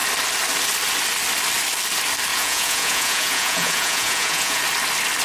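Tomato masala gravy with salmon pieces simmering in an open pan on medium-low gas: a steady, fine bubbling sizzle.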